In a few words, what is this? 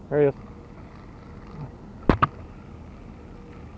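knock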